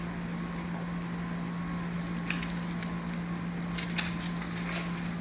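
Steady low hum with a few faint ticks.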